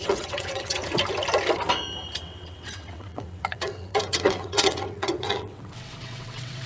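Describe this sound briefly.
Coffee being made in an aluminum camp coffee pot: a metal spoon scraping and clinking against the pot as grounds are scooped in, a bag rustling as more is poured, and pouring into the pot.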